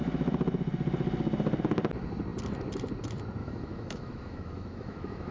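Rapid, even thudding of a firefighting helicopter's rotor, which stops abruptly about one and a half seconds in. A lower rumble with a few sharp clicks follows.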